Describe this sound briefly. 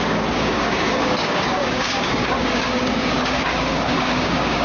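Link-Belt 210 hydraulic excavator's diesel engine running under load as it tears apart a wood-frame house, with timber cracking and splintering.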